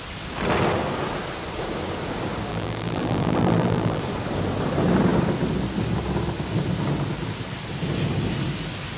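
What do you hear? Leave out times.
Wind buffeting the camera's microphone.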